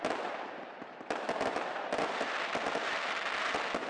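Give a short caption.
Fireworks display.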